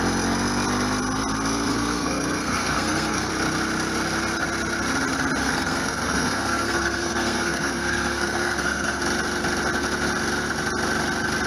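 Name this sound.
motorized bicycle engine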